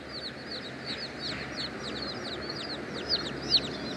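Young chicks peeping: a continuous stream of short, high chirps that fall in pitch, several a second and overlapping.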